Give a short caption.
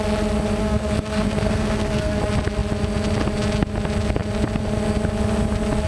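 Multirotor drone's electric motors and propellers running steadily, heard from its onboard camera as a hum of several steady tones.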